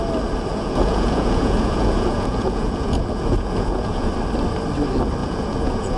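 Inside a moving car, the engine and tyres make a steady rumble on a wet road.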